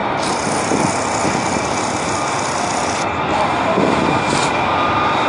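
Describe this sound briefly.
Kansas City streetcar, a CAF Urbos 3 tram, approaching on its rails.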